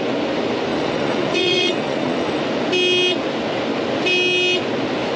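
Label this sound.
vehicle horn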